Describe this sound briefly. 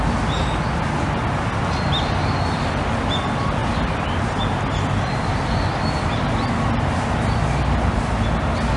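Outdoor ambience: small birds chirping faintly over a steady low rumble.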